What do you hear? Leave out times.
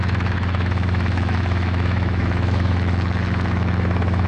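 Robinson R22 helicopter flying in low and coming in close: the two-blade main rotor beating and the Lycoming four-cylinder piston engine running steadily, growing a little louder as it nears.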